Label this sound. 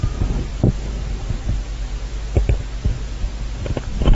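computer mouse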